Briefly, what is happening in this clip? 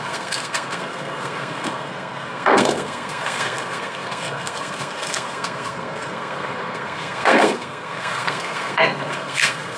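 Hatchet chopping a short log stood on a brick stove, splitting firewood.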